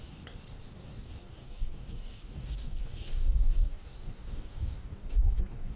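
Whiteboard eraser wiping across a whiteboard in repeated hissing strokes, with a couple of dull low bumps about three and a half and five and a half seconds in.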